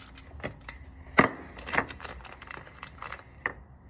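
Small machined aluminium RC suspension parts being handled and unpacked from plastic bags: a run of light clicks and rustles, with two sharper clicks about one and a half and two seconds in.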